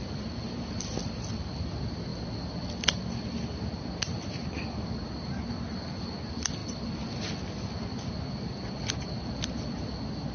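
Scissors snipping through water spinach stems: about six short, sharp snips a second or more apart, two of them close together near the end. The shoots are being cut back for harvest.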